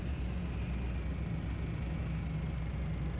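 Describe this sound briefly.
Van's RV-6 light aircraft heard from inside the cockpit, its piston engine running at low power on short final.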